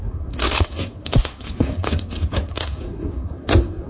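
Translucent yellow slime being pressed and folded by hand, giving a string of sharp crackling pops as trapped air bubbles burst; the loudest pop comes about one and a half seconds in.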